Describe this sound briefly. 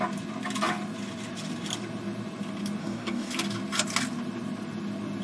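Rustling and scattered sharp clicks of hanging party decorations (gold fringe curtain and leaf garland) being handled and fastened, over a steady low hum.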